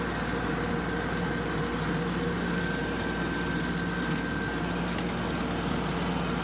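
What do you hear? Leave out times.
LS XG3140 compact tractor's diesel engine running steadily while pulling and driving a bush hog.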